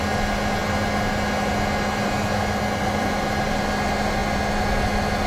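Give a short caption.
Electric heat gun running steadily, its fan motor giving a constant hum with a high whine as it blows hot air.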